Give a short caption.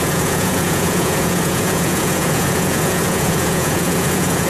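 Rice combine harvester's diesel engine running steadily under load while harvesting, heard from on board, together with the header reel and cutter bar at work.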